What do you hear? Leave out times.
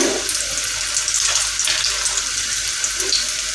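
Hot oil sizzling and crackling around breadcrumb-coated potato snacks shallow-frying in a pan, with fine popping throughout.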